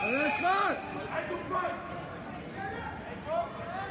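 A referee's whistle, one long steady blast, ends about a second in as the backstroke starters wait at the wall, over a crowd of swimmers and spectators shouting and calling across the pool hall.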